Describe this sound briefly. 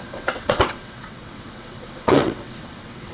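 Light taps and knocks from a cardboard trading-card box and foil card packs being handled and set on a wooden table.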